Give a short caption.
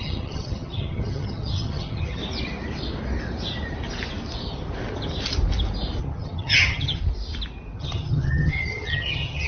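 Garden birdsong.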